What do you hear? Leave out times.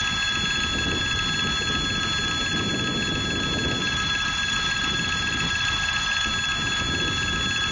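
RA2 diesel railcar running slowly toward a level crossing.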